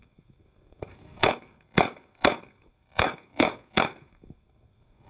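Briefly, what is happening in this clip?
Semi-automatic pistol fired rapidly.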